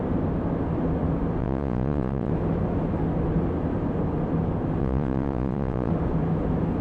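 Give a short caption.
Steady road and engine noise inside a moving vehicle's cabin, with a constant low drone.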